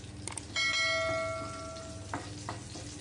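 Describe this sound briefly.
Fennel and cumin seeds sizzling in hot oil in a metal frying pan while a spoon stirs them.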